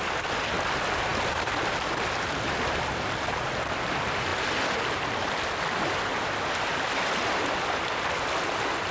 Norrmjöle Klossand. Beach. Seascape.
Seasounds from beach. Rode NT4. (Slight clipping and wind noise)